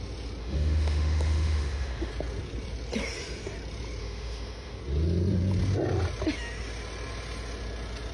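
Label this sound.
growl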